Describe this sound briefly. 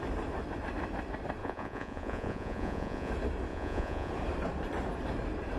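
A freight train of covered grain hopper cars rolling past close by: a steady rumble of steel wheels on rail, with clicking as the wheels pass over rail joints.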